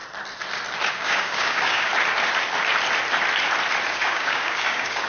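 A congregation applauding: a dense clatter of many hands clapping that starts abruptly, builds over about two seconds and tapers off near the end.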